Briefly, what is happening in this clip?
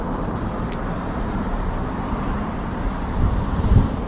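Street traffic noise: a continuous low rumble of motor vehicles.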